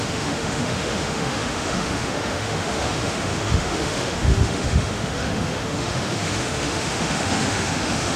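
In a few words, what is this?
sea waves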